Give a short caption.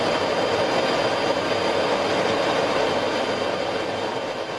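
Steady roar of jet aircraft in flight, engines and rushing air together, with a faint high whine on top.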